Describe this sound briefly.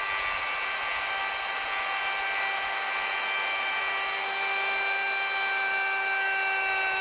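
Electric plunge router with a small bit running at a steady high whine while routing a shallow recess into oak.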